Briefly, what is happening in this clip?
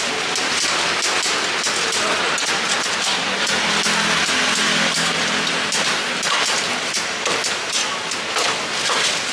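Food-stall kitchen work: irregular sharp knocks and clinks of utensils as duck is cut and broth is ladled, over a steady hiss and background voices.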